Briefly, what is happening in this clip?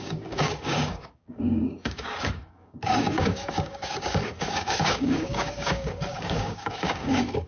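Plastic spatula scraping and tapping against a metal baking sheet in quick, irregular clicks while cookies are lifted off it, with short pitched voice- or squeal-like sounds in the background.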